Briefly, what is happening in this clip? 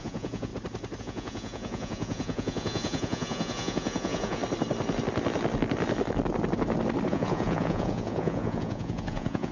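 Helicopter rotor chopping in rapid, even beats.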